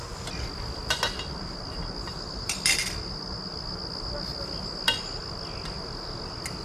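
An insect trilling steadily at a high pitch, with a few light clinks and taps of cups and utensils spread through it.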